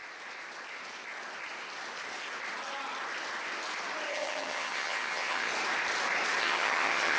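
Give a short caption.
Audience applauding in a hall for a pianist seated at a grand piano.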